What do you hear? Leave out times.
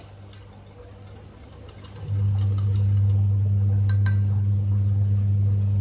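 Handheld electric frother whisking coffee in a glass, its small motor buzzing low and steady.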